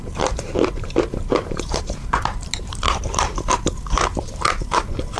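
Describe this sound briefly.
Close-miked crunching and chewing of chalk.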